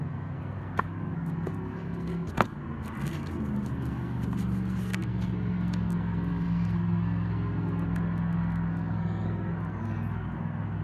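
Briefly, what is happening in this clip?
A motor vehicle engine running steadily close by.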